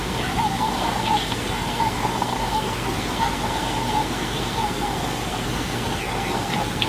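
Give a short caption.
Wild animal calls.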